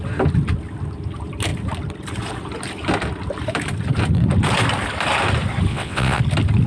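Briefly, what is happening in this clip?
Wind buffeting the microphone and water slapping against the hull of a small wooden outrigger fishing boat at sea, in uneven gusts.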